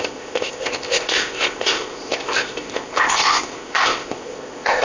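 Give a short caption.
Irregular clicks, taps and knocks of small plastic radio-control parts being handled and set down on a glass tabletop.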